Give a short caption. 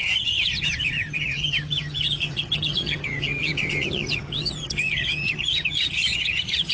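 Orange-headed thrushes (anis merah) singing in a dense, overlapping chorus of fast, varied twittering phrases, like birds at a songbird contest.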